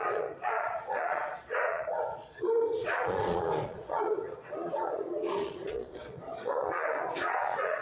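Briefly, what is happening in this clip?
Shelter dogs barking over and over, in quick runs of several barks with short pauses between them.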